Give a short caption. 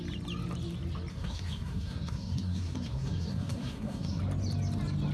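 Chickens clucking.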